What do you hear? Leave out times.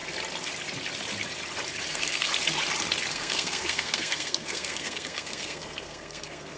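Carpet extractor running steadily as its wand is drawn over wet car carpet.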